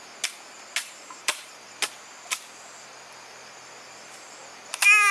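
Sharp, regular knocks about two a second, like chopping strokes, stopping about two seconds in; near the end a short, loud, wavering cry.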